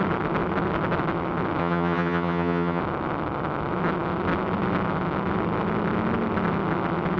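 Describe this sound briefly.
Quadcopter's electric motors and propellers, heard from the camera mounted on the craft: a loud, steady buzzing hum whose pitch wavers slightly up and down with throttle changes in flight, with a rush of air over it.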